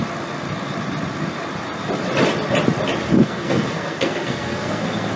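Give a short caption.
Heavy diesel vehicle engine running steadily.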